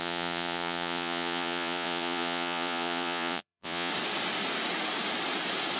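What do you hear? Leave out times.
Monsoon-swollen mountain stream rushing over granite rapids, a steady loud wash of white water.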